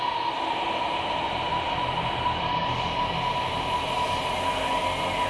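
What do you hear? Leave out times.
Experimental drone soundtrack.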